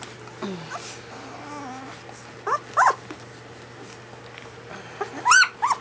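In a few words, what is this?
puppy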